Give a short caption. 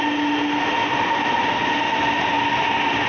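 CSR electric multiple unit pulling away from the platform: a steady whine of several held tones over rolling noise, growing slowly louder as the train gets moving.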